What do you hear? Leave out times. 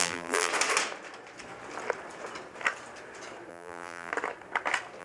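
Slow, irregular footsteps crunching on gravel, with rustling of clothing and gear and a few sharper clicks.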